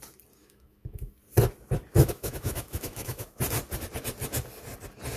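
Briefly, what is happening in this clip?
Cardboard box being opened by hand: irregular scraping, rustling and knocking of cardboard.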